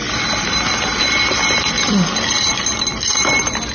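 Tiny hard candy pieces sliding off a plate and pattering into a plastic bowl, a steady rattle with a few sharper clicks about three and a half seconds in.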